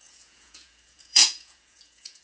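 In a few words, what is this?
hole punch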